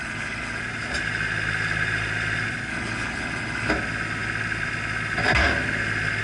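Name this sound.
seismic weight drop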